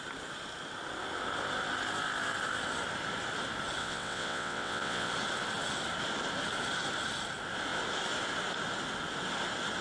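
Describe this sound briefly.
Riding noise from a motorcycle on the move: wind rushing over the handlebar-mounted microphone with the bike's engine running steadily.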